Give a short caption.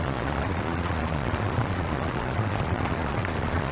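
Steady outdoor ambience of light rain falling on wet paving, with a low steady hum underneath.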